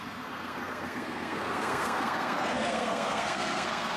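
A passing vehicle, its noise swelling to a peak about three seconds in and then easing off.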